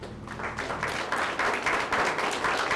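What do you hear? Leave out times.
Audience applauding.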